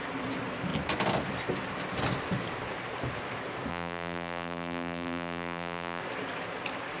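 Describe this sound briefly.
River water flowing and rippling steadily.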